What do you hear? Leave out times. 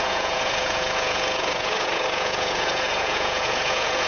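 Coast Guard HH-65 Dolphin helicopter hovering, its turbine engines and rotors running steadily with a constant whine over a dense rush of rotor noise.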